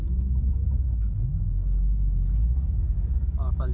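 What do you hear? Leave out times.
Pickup truck engine heard from inside the cab while driving through sand dunes, revving up and falling back again and again as the truck works through the soft sand.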